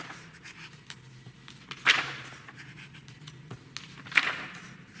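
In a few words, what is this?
magazine pages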